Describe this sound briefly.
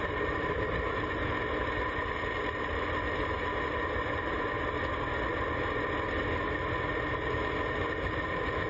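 Formula Mazda race car's Mazda rotary engine running steadily at an even cruising speed, heard loud and close from a camera mounted on the car.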